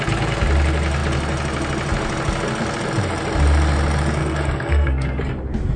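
Domestic sewing machine running fast, stitching a test seam through cloth: a steady rapid clatter with a low hum, stopping shortly before the end. The seam is a test run to show whether the upper or the lower (bobbin) stitch is faulty.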